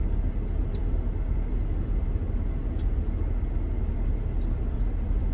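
Steady low rumble inside a parked minivan's cabin, typical of the engine idling with the ventilation running. A few faint ticks come through, about a second in and again near the middle.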